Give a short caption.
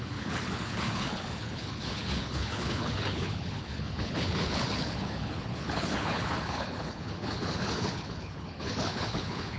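Freight train cars rolling past close beside the track: steel wheels clacking over the rail joints in a repeating rhythm, with the loudness swelling as each truck passes.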